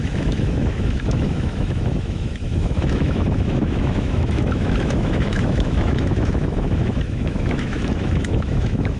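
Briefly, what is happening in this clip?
Heavy wind rush buffeting the microphone at speed.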